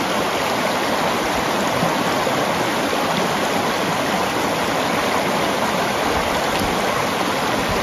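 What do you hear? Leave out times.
Shallow river water rushing steadily over stones and gravel in a riffle.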